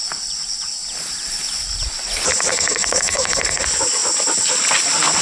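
An animal's rapid rattling call, about ten strokes a second for roughly a second and a half, getting louder as it goes, over a steady high-pitched drone.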